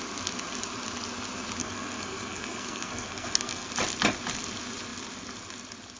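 Fried rice and a fried egg sizzling in a hot pan, a steady hiss with scattered crackles. About four seconds in, a short burst of louder scraping as a rice paddle works the rice, then the sizzle fades near the end.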